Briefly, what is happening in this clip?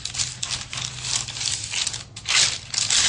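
A silicone pastry brush spreads oil over parchment paper in a metal baking tray.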